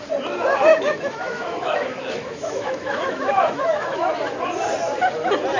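Several voices talking over one another: indistinct chatter with no single clear speaker.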